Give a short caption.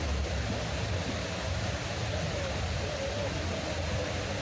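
Water pouring steadily over a small rock waterfall fountain, an even splashing rush.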